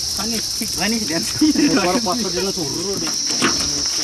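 Steady high-pitched drone of insects, with people talking in the background and a single sharp click near the end.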